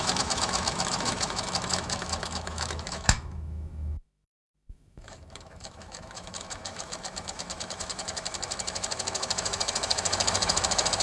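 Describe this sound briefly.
Super 8 film projector running, its mechanism giving a fast, even rattle.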